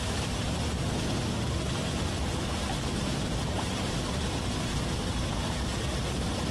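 Steady low rumble with an even hiss over it, from a moored catamaran ferry's machinery running at the pier.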